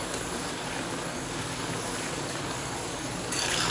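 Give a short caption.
Rice-flour bondas deep-frying in hot oil in a cast-iron kadai, a steady sizzle.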